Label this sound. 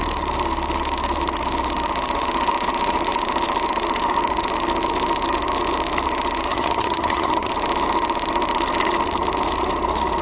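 motorcycle engine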